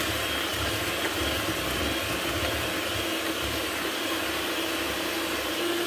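Electric hand mixer running steadily at speed, a steady motor whine, as its beaters whip creamed butter and sugar with a freshly added egg.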